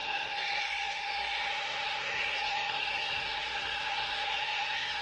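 Electric dog-grooming clippers running with a steady, even hum, their blade cutting a dog's fur around the head.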